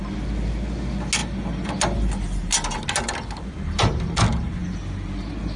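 Metal cover being fitted onto a glass door's patch hinge: a series of sharp clicks and taps, about eight of them, the two loudest about four seconds in.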